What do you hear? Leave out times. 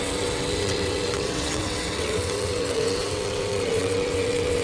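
Radio-controlled model truck giving off a steady pitched mechanical hum.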